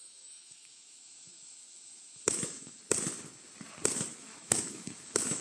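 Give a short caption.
Firework fountain cake firing.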